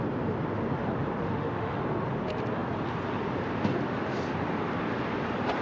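Steady city street ambience of traffic around a tram stop, with a few faint, sharp clicks.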